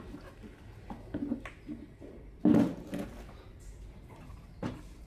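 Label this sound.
tools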